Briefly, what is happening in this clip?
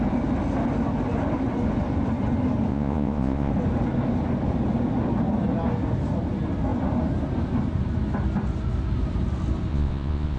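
Tram running on its rails: a steady rumble of wheels on track, with some clickety-clack.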